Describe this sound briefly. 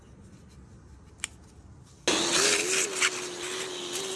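Light clicks and taps as the metal parts of a pocketknife are handled.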